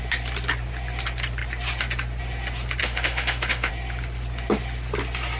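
Plastic trigger spray bottle being pumped in quick strokes, a run of short clicking squirts, some in fast clusters. One louder knock about four and a half seconds in.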